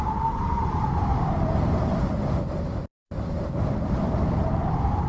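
Whistling wind ambience: a single wailing tone slowly rising and falling over a low rumble, cutting out briefly about three seconds in.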